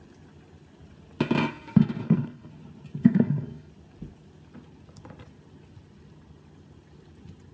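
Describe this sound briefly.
Water boiling in a wok.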